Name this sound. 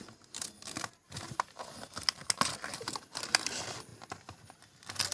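banana leaf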